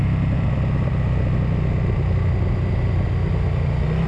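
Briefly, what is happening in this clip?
Motor vehicle engine heard from on board, descending a mountain pass. Its revs rise and fall several times over steady road and wind noise.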